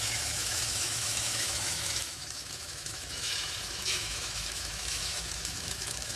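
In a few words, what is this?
frying food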